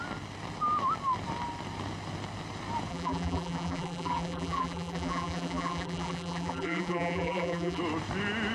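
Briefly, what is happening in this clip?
A person whistling a slow tune, one pure note at a time, some notes held with a waver and some sliding, ending in a run of short, falling notes.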